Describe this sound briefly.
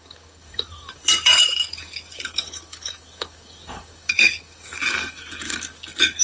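Close-up eating sounds: chewing and crunching mouthfuls of bacon.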